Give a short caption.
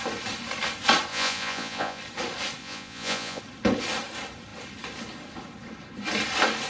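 Layers of clear plastic wrap being cut with a box cutter and pulled off a cardboard box: irregular crinkling and rustling.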